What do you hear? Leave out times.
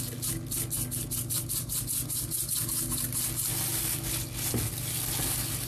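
Plastic bag worn over a hand crinkling as it rubs seasoning into a raw whole chicken.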